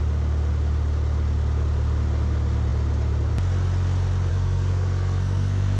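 Cessna 152's four-cylinder Lycoming engine and propeller running at low taxi power, a steady low drone heard inside the cockpit. About halfway through, the drone shifts abruptly to a different steady note.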